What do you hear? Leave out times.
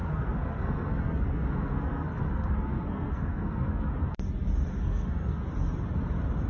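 Steady low rumble of road noise from a car driving along a city street.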